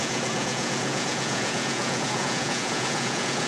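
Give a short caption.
Large crowd of spectators cheering and shouting, a loud, steady din of many voices.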